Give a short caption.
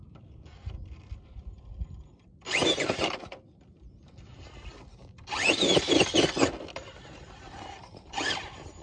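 Radio-controlled rock crawler's electric motor and gear drive whining in repeated short bursts of throttle, the pitch rising and falling with each burst, between quieter stretches.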